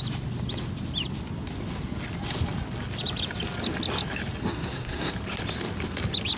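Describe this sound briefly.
A brood of newly hatched ducklings peeping.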